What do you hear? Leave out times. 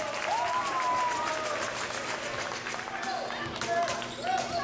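Live game sound of a basketball being dribbled on a wood gym court, with players' and bench voices echoing in a large hall and a steady low hum underneath.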